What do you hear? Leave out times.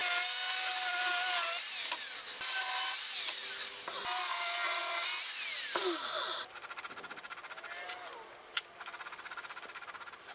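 Angle grinder with a cut-off disc slicing through a steel flat bar, its whine wavering as the disc bites.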